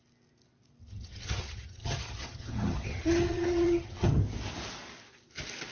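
Plastic wrapping on a stack of foam plates crinkling and rustling as it is handled, starting about a second in. A short hummed "mm" comes in the middle, followed by a single low thump, the loudest sound.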